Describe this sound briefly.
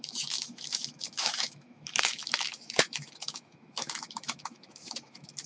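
Trading cards and pack wrapper handled by gloved hands.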